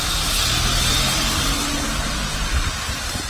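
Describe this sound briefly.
Street traffic: a car passes.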